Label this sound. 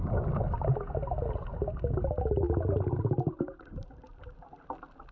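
water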